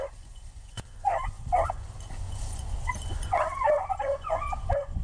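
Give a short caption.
Rabbit hounds baying in short, quick barks as they run a rabbit's trail.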